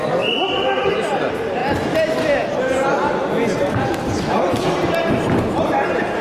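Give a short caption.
Several people shouting over one another during a freestyle wrestling bout in a large hall, with thumps of the wrestlers on the mat.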